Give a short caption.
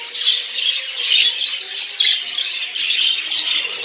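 Budgerigar warbling: a continuous fast, scratchy chatter of clicks and squeaks with no pauses.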